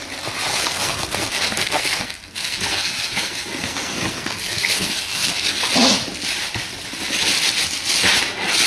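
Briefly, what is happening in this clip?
Crinkling and rustling of a padded paper mailing envelope being opened by hand: a continuous crackle with scattered sharper clicks.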